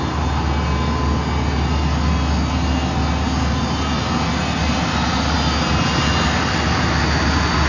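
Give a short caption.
2005 Sullair 1350 x 350 portable air compressor's diesel engine running steadily with a deep hum.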